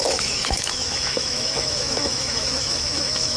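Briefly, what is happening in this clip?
Rainforest insect chorus: a steady high-pitched buzzing drone.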